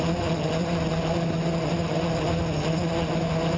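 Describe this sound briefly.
Blade 350 QX quadcopter's brushless motors and propellers buzzing steadily in flight, heard from the onboard camera, with the pitch wavering up and down as the throttle shifts.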